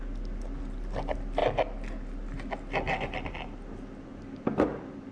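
Knife and fork cutting through a fried egg and a hamburger steak, with a few short scrapes of the cutlery against the plate over a steady low hum.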